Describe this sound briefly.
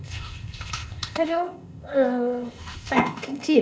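A steel colander clinking and scraping against the rim of a clay pot as sardine pieces and shallots slide into the curry gravy.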